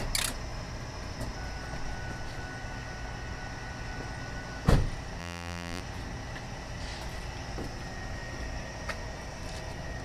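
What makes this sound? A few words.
diesel engine cranking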